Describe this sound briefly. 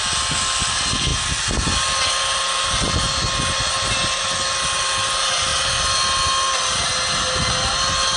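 Chainsaw running at a steady high speed while it cuts the branches off a felled spruce.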